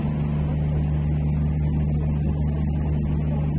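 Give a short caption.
Machinery of a train standing at the platform running steadily: a loud, even drone with several constant low hums.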